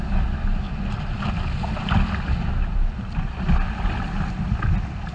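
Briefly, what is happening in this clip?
Whitewater rapids rushing around a kayak's bow-mounted camera, a steady deep rumble of water and wind on the microphone.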